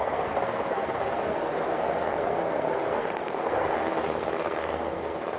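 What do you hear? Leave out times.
Several UH-60 Black Hawk helicopters, twin-turbine, running at full power as they lift off and climb away: steady rotor and turbine noise.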